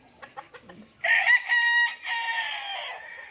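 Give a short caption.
Several gamefowl roosters crowing one after another, their crows often overlapping, in four loud bouts with fainter crows in the gaps between.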